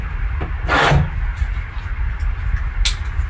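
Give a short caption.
Gloved hands handling a shrink-wrapped box of trading cards.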